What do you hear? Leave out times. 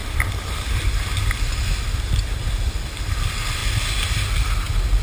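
Wind buffeting the camera's microphone as a steady low rumble, with faint scraping of skis on packed snow.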